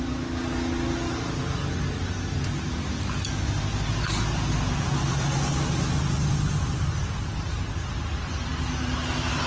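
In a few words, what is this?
motor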